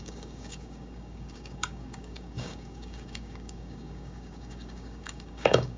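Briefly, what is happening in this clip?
Paper and card pieces being handled and pressed onto a greeting card: soft rustles with scattered small clicks and taps.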